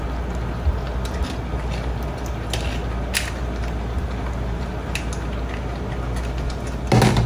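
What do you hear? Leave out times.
Shredded cooked chicken dropped by hand into a pot of broth, with faint scattered taps and clicks over a steady low hum.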